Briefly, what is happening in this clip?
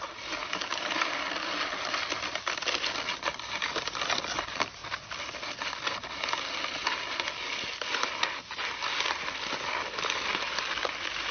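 Wide plastic snow-pusher shovel scraping along a concrete sidewalk as it pushes snow: a steady scraping hiss.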